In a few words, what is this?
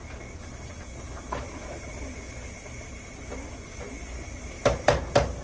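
kitchen utensils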